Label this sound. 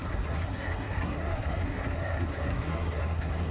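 diesel locomotive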